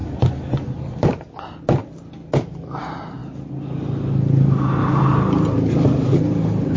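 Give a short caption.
A large kitchen knife chopping through a roasted whole chicken and striking a plastic cutting board.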